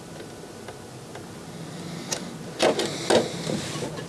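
Two sharp clacks about half a second apart, a little under three seconds in, with a few faint ticks before them. They come from desoldering work on the STK power-amplifier module's pins on the receiver's circuit board.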